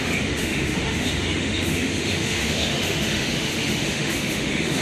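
Outdoor park ambience: a steady low rumble with faint, scattered high bird chirps over it.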